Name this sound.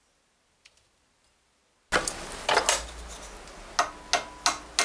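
knife sharpening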